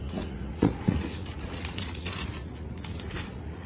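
Light rustling and crinkling as a plastic-wrapped gift item and paper are handled inside a cardboard box, with two brief, louder low sounds about a second in.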